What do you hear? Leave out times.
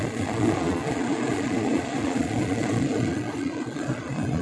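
Passenger train running along the track with a steady rumble.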